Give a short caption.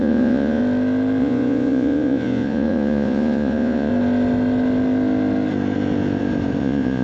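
Dirt bike engine running on the move, pulling up through the gears several times, its pitch climbing and dropping with each shift, with steadier cruising in between.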